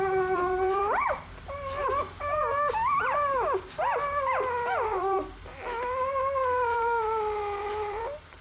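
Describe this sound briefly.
Young Hovawart puppies whimpering and crying.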